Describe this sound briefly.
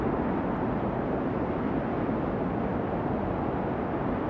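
Steady helicopter engine and rotor noise, heard from aboard during flight.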